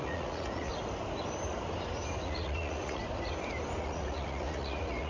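Steady outdoor background noise with a low rumble, and a few faint, scattered bird chirps.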